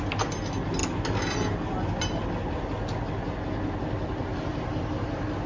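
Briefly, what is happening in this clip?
Steady drone of factory machinery.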